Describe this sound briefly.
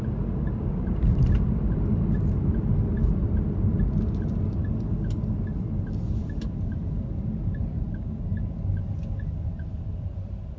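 Steady low road and engine rumble heard inside a moving car's cabin, with a few short thumps along the way.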